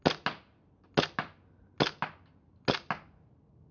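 Tokyo Marui Glock 18C gas blowback airsoft pistol firing four semi-auto shots, about one a second. Each shot is a sharp double crack.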